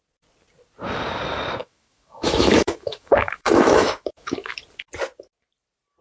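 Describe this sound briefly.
Slurping of spicy knife-cut noodle and hand-torn dough soup from a ladle, in several short bursts as broth and noodles are sucked in, with chewing between.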